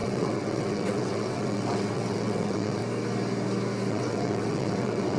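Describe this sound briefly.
Steady hum of a running kitchen refrigerator.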